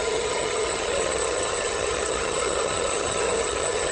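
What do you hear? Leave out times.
Three-phase Baldor induction motor running unloaded on a variable frequency drive during its first bench test: a steady whir with a high-pitched whine above it.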